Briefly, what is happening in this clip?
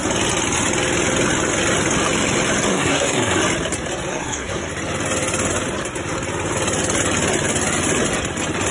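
Coleman CT200U-EX mini bike's 196cc single-cylinder four-stroke engine running while being ridden over rough dirt, the engine note rising and falling with the throttle.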